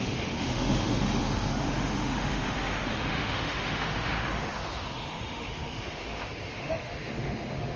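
Wind rushing over the microphone during heavy snowfall, with a car driving past on the snow-covered road; the car's noise swells about two and a half to three and a half seconds in, then fades.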